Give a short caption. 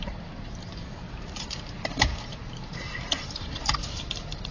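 Crinkling and rustling of a foil fast-food sandwich wrapper being handled, a dense run of small crackles with a couple of louder knocks, over a steady low hum in the car's cabin.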